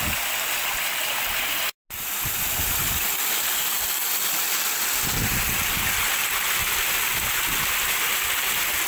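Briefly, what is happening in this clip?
Small mountain stream rushing and splashing over granite rocks, a steady rush of water.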